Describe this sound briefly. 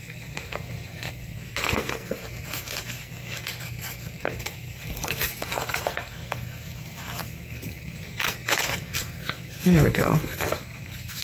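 Handheld hole punch snapping through the edge of a planner page several times, with paper rustling and crinkling as the sheets are moved and lined up.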